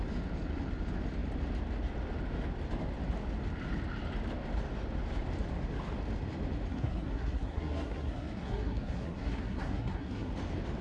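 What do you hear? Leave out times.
Freight train wagons rolling past at speed: boxcars, tank containers and container flats, their wheels rumbling steadily and clattering over the rail joints.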